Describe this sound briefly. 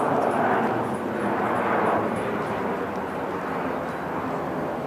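Airbus A320-200 airliner's twin jet engines at take-off power as it climbs away, a steady, wide rushing noise that slowly fades.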